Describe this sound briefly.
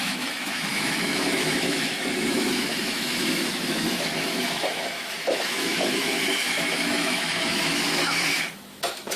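Computer-controlled analog model railway running.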